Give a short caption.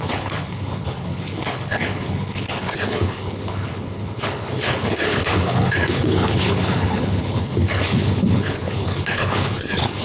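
Scattered light taps, clicks and clinks as two kittens scuffle and paw at each other on a cardboard box strung with rope on metal posts.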